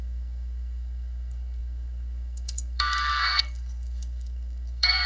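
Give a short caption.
Three short, buzzing bursts of packet-radio AFSK data tones.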